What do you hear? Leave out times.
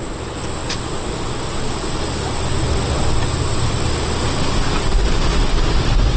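Honeybees humming at crowded hive entrances, a steady drone.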